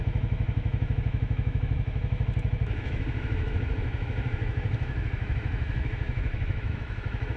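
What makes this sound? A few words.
motorcycle engine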